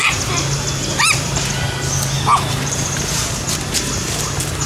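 Juvenile long-tailed macaques giving three short, high squeals about a second apart while play-fighting, over a steady low hum.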